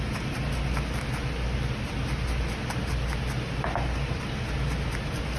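Chef's knife chopping parsley on a plastic cutting board: a few faint scattered taps, then two sharper knocks close together about four seconds in. A steady low hum runs underneath.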